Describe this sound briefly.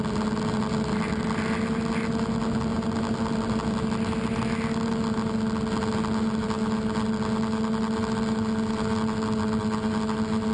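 Motor and propeller of an FPV RC aircraft running steadily, picked up by the GoPro on board: a steady hum whose pitch drifts slightly as the throttle changes, over a constant hiss.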